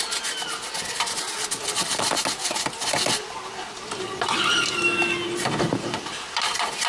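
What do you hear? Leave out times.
A stiff paintbrush scrubbing kerosene over a grimy metal gearbox casing: irregular scratchy strokes and small clicks of the brush against the metal.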